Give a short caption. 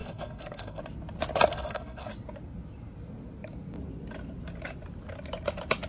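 Sharp plastic clicks and taps from unclipping the wiring plugs and tabs on a car's fuel pump module.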